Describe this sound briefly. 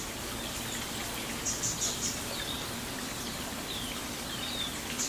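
Outdoor nature ambience: a steady background hiss with scattered high bird chirps, a few quick runs of three or four notes and short falling calls.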